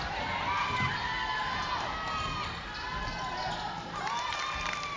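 Basketball shoes squeaking on the court floor as players run and cut: several short squeaks that rise and fall in pitch, with a few sharp knocks near the end.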